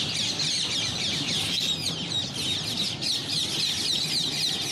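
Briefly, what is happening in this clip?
Many birds chirping and calling at once in a dense, unbroken chatter, over a steady low rumble.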